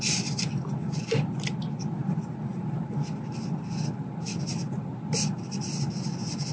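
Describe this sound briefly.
Hands rubbing and turning parts as a threaded air stripper is screwed down onto a carbon-fibre barrel tensioner tube, compressing its spring: intermittent short scraping and rubbing strokes.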